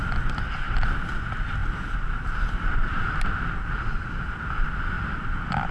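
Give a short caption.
Wind rushing over an action camera's microphone and the scrape of riding fast over packed snow, a continuous noise with a steady high-pitched tone underneath.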